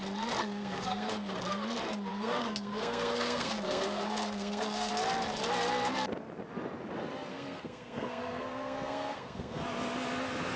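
A Citroën Saxo VTS rally car's four-cylinder engine, first heard from inside the cabin, its pitch rising and falling quickly as the throttle is worked, with many clicks and rattles. About six seconds in, the sound switches to the roadside: the same engine is heard from outside as the car approaches, its note climbing, with tyre hiss growing near the end.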